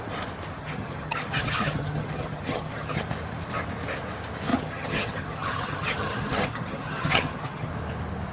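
Belgian Shepherd mother and her puppy playing: short dog whimpers among irregular scuffling and scraping of paws on the ground.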